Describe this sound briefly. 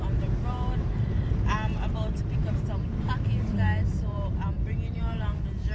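A woman talking inside a moving car, over the steady low rumble of the car's engine and road noise in the cabin.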